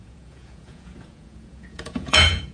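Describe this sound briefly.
Kitchen dishes and utensils clattering: a spatula and ceramic plates knock and clink in a handful of separate strikes.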